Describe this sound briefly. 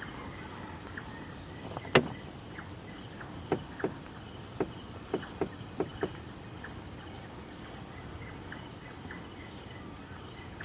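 A steady chorus of night insects trilling in fast, high-pitched pulses. It is broken by scattered sharp clicks and taps.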